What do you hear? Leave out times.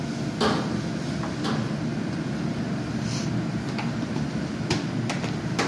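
A floor squeegee worked across wet kitchen tiles: scattered sharp clicks and knocks over a steady background hum.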